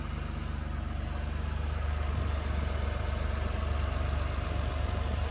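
Toyota Supra RZ's twin-turbo 2JZ-GTE inline-six idling steadily, running smoothly with no belt squeal.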